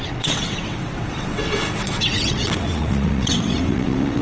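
BMX bike coming down from a 180 trick onto concrete: a single sharp clack about half a second in, followed by a few lighter knocks as the bike rolls on. A low steady hum, with a faint rising tone near the end, runs underneath.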